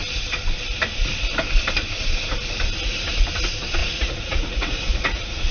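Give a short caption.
Steam hissing steadily in the cab of the steam locomotive Green Goddess, over a low rumble, with scattered light clicks and knocks.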